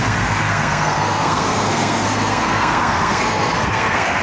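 Road traffic: cars driving past with steady tyre and engine noise, swelling as one passes near the middle and easing off toward the end.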